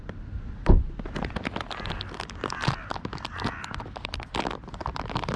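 Paper bag crinkling and rustling in the hand, a dense run of small crackles and clicks with one sharper click about a second in.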